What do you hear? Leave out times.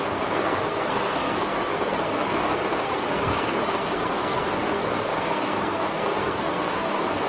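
Steady, even hiss of room noise with a faint low hum underneath and no other events.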